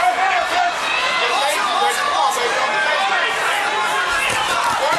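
Boxing arena crowd shouting and cheering, many voices overlapping, with several sharp smacks cutting through.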